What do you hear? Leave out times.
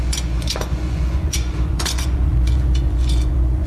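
Pliers and steel drum-brake shoe parts clinking as they are handled and set down: several sharp metallic clinks.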